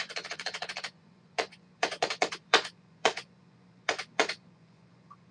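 Computer keyboard keys being tapped while editing text: a quick run of about a dozen keystrokes near the start, then scattered single taps and small clusters.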